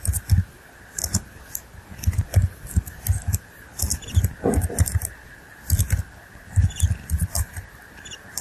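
Computer keyboard typing: irregular bursts of key clicks, several a second with short pauses between, over a faint steady background tone.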